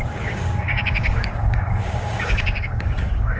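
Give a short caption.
Frogs calling.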